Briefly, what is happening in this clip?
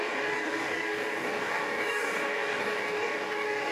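Massey Ferguson tractor's diesel engine idling steadily, heard from inside the cab while the tractor stands still.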